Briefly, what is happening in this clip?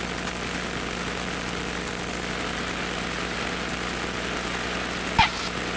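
Single-engine light airplane's piston engine at idle power during landing and rollout, a steady drone heard from inside the cockpit.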